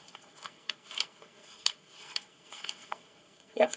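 Paper pages of a handmade junk journal rustling and flicking as they are leafed through: a handful of short, soft rustles and ticks.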